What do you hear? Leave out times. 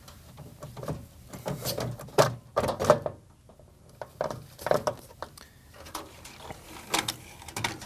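Plastic control board housing being slid forward, lifted and pulled out of a washer cabinet.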